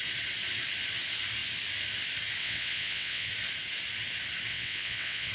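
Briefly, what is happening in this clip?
Oil sizzling steadily around chickpea-flour fritters frying in the cups of a cavity pan.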